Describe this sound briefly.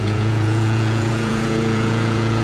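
Toro Commercial 21-inch walk-behind mower's engine running steadily at a constant speed.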